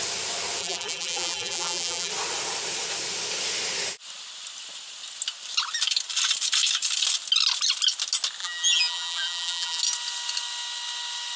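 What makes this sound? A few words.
saucepan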